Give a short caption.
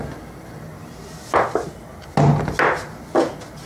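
A metal bench scraper chopping down through stiff polvorón dough and knocking on the wooden worktable.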